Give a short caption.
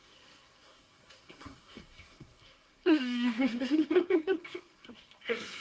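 Muffled, closed-mouth laughter from a young woman with her mouth full of food.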